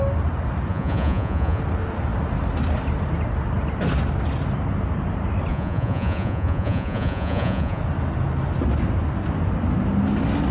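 Peterbilt 320 automated side-loader garbage truck's diesel engine running steadily while its side arm lifts and empties a trash cart, with a few short clanks.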